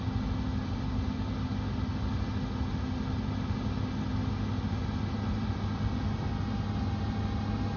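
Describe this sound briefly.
Combine harvester running steadily as it cuts and threshes spring barley: an unbroken engine drone with a faint steady whine above it.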